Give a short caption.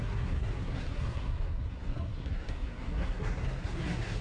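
Double-stack intermodal well cars rolling past, their steel wheels on the rails giving a steady low rumble with a running stream of clicks and clacks.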